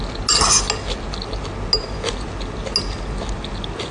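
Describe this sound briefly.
A spoon clinking and scraping against a bowl in a string of sharp clicks.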